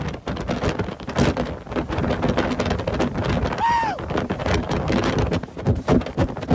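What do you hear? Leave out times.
Strong, gusting storm wind from a tornadic thunderstorm buffeting the microphone, with the hiss of rain.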